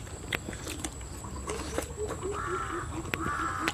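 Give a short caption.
Chewing and mouth clicks of two people eating raw vegetables and cooked offal by hand.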